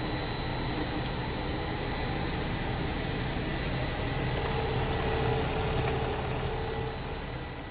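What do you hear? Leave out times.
Heavy truck's diesel engine running steadily just after starting, heard from inside the cab, building air pressure so the new transmission air module can be checked for leaks.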